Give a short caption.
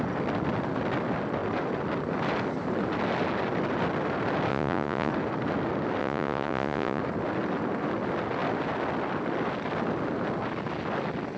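Wind rushing over the microphone of a moving vehicle, over steady road and engine noise, with a few stronger gusts.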